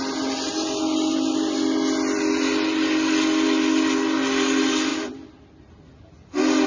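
Steam whistle of Union Pacific Big Boy #4014, sounding several notes at once over a hiss of steam: one long blast that cuts off about five and a half seconds in, then a short toot about a second later.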